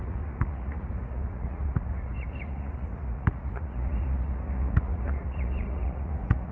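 Soccer balls being kicked and caught: five sharp thumps about a second and a half apart, over a steady low rumble that grows louder about halfway through.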